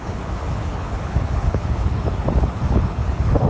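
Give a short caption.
Wind buffeting the microphone.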